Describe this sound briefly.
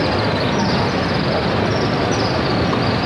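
Steady hubbub of a large crowd, with many small high bird chirps scattered through it.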